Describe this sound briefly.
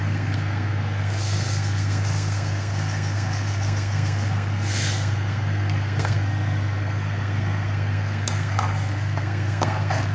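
A steady low hum throughout, with scattered light clicks and scrapes of a ladle stirring in a metal cooking pot of simmering bilo-bilo.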